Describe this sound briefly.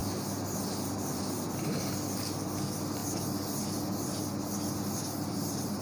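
Chalkboard duster rubbing over a chalkboard, a steady scrubbing as a chalk drawing is wiped off.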